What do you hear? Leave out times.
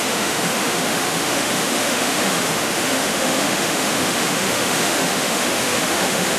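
Waterfall plunging into a rocky pool, heard close up: a loud, steady rush of falling and splashing water.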